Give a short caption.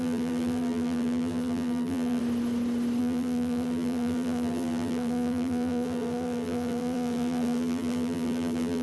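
Pik Rite 290 tomato harvester running steadily, a constant machine hum at one even pitch over a rushing mechanical noise.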